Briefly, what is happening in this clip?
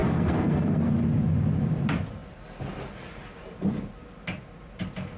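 Glass display cabinet door being moved.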